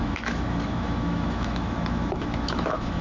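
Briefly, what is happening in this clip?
Crusty baked flatbread (kubos) torn apart by hand and eaten close to the microphone: irregular crackling and crunching.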